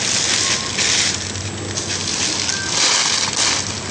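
Thin garbage-bag plastic crinkling as it is pulled off a wet canvas and handled, with a louder burst about three seconds in.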